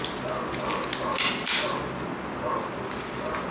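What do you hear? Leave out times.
Newspaper and foil plant wrapping crinkling and rustling as it is pulled open by hand.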